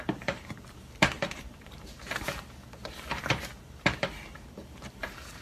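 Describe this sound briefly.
Wooden spatula stirring thick, simmering ube halaya in a stainless steel saucepan.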